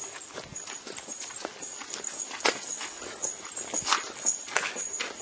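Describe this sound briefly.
Footsteps of a walker on an asphalt road close to the microphone, a steady run of short scuffing steps.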